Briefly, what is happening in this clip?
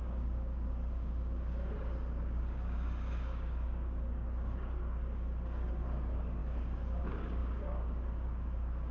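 Ice-rink ambience: a loud, steady low hum with faint distant voices and skating sounds on the ice.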